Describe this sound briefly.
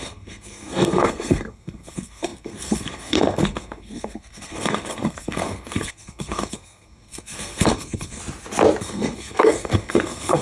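Cardboard product box being opened by hand: irregular rustling, scraping and tearing of the packaging.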